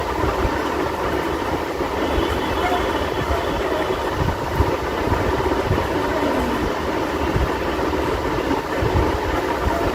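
Steady low background hum and hiss with no clear events.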